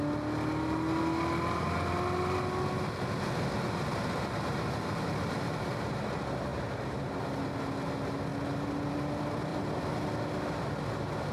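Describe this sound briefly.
2017 Corvette Z06's supercharged V8 at speed on a race track.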